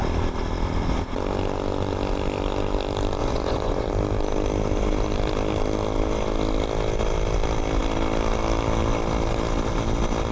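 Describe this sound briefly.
Vitacci Bashan BSR Raven 250 motorcycle engine running under way, its pitch climbing slowly through each gear and broken by gear changes a few times, with wind rushing on the microphone.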